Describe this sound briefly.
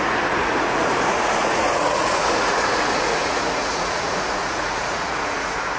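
A vehicle passing by.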